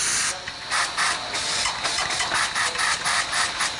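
Compressed air hissing from a Positech pneumatic vertical lift cylinder's controls: a steady hiss for about half a second, then a rapid series of short puffs as the control is tapped to creep the lift upward in small steps.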